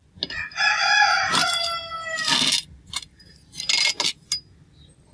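A rooster crowing: one long call of about two seconds that drops in pitch at the end, followed about a second later by a shorter call.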